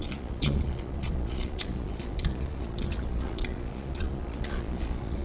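People biting and chewing raw bitter herbs, green stalks crunching in short, irregular crackles.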